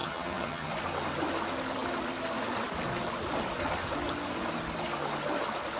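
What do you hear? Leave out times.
Water gushing from a fountain in a steady, continuous rush with a trickling quality.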